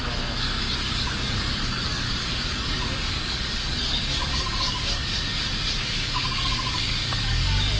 Small countryside, Birds sound, Cicada cry, traffic sound
7 August 2017, 17:37